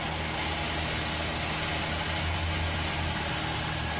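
Daihatsu Terios's 16-valve VVT-i four-cylinder petrol engine idling steadily with the bonnet open, a low hum that swells slightly about halfway through. The seller calls the engine in very good condition.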